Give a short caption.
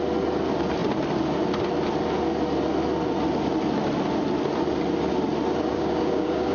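Engine of an SCL 1000 compact loader running at a steady speed, with a constant hum.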